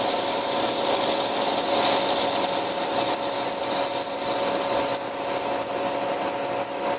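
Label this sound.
lathe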